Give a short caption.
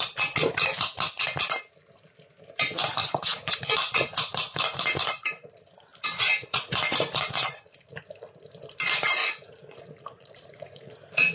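Metal spoon beating ewedu (jute leaf soup) in a stainless steel pot: a rapid scraping clatter of metal against the pot. It comes in two long spells with a short pause between them.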